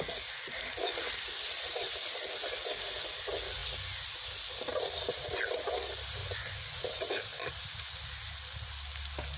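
Onion-tomato masala with ground spices sizzling in ghee in a metal kadhai as a metal ladle stirs it, with scattered clinks and scrapes of the ladle against the pan.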